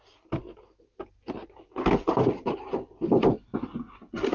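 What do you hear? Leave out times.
Doll packaging being opened and handled: scattered taps and knocks on cardboard and plastic.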